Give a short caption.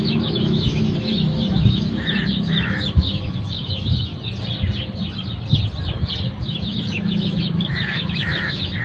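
A chorus of many small birds chirping continuously.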